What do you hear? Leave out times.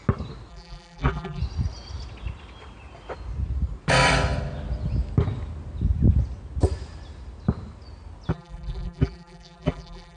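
A basketball being dribbled on an outdoor hard court.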